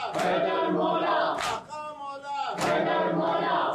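A group of men chanting a noha loudly in unison, led by one voice at the microphone, with a sharp stroke of chest-beating (matam) about every 1.2 seconds, three times.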